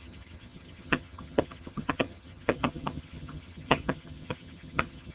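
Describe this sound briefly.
Computer keyboard keys clicking as code is typed, in faint, unevenly spaced keystrokes.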